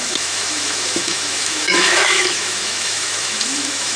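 Oil sizzling steadily in a hot pan after frying green chillies, garlic and ginger, with a faint metal click and then a sharp metal clank about two seconds in, followed by half a second of rattling as the metal cookware is handled.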